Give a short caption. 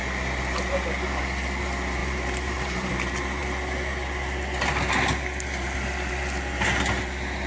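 A steady low engine-like hum.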